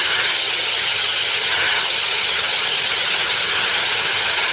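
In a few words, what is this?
compressed air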